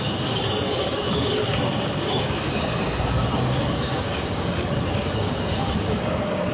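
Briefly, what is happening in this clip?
Steady outdoor city ambience under a darkening sky: a continuous even rushing noise with no clear single source.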